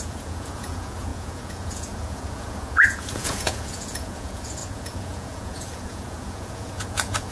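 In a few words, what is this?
cockatiel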